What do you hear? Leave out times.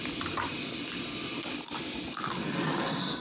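Close-miked chewing of crunchy hard-shell tacos: irregular crisp crunches and bites with wet mouth sounds, some crunches sharp and loud.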